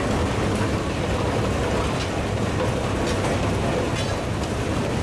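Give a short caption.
Steam traction engines running as they move slowly along a gravel road: a steady, dense rumble with scattered clicks and knocks.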